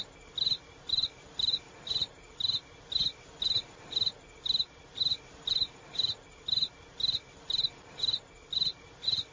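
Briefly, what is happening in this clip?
Raccoons chittering briefly.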